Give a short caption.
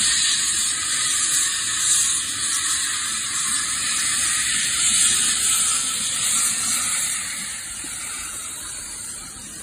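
Simulated steam hiss from a sound-fitted model Midland 4F steam locomotive.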